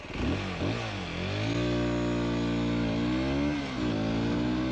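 Aprilia SX 125's single-cylinder 125 cc four-stroke engine accelerating hard from a standstill. The engine note climbs in pitch, falls back sharply at gear changes about three and four seconds in, then climbs again.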